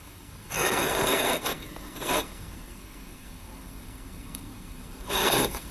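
Ceramic tile scraping over a wooden board as it is turned by hand, twice: a longer rub about half a second in and another near the end.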